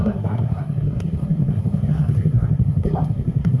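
Wind rumbling and buffeting on the microphone, under faint distant shouting voices, with a couple of light clicks.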